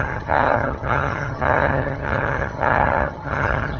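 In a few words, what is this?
breathing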